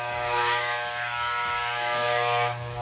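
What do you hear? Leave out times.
Corded electric hair clippers buzzing steadily.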